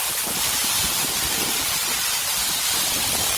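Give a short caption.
Waterfall: the steady, even rush of water falling down a rock face.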